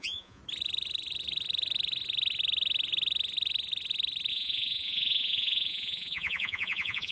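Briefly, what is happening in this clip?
Canary singing loudly: long rolls held on one high pitch, alternating with fast runs of rapidly repeated falling notes.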